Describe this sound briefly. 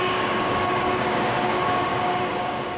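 Fans of a laser-cutter fume-extraction setup running during an acrylic cut: a steady rush of air with a hum of several tones.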